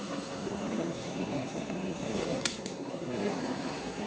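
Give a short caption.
A handheld butane blowtorch on a gas canister. A faint high hiss.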